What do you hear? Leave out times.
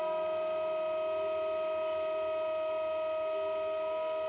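Home-made pipe organ of metal pipes blown through plastic tubing, sounding a dense, steady chord of many held tones.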